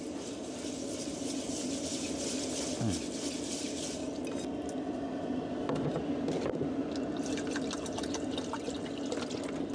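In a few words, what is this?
rice washing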